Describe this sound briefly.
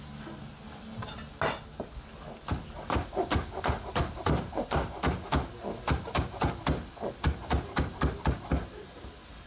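Kitchen knife chopping scallions on a plastic cutting board.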